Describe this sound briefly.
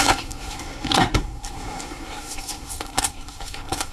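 Large oracle card deck being hand-shuffled.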